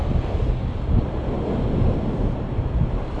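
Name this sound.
ocean waves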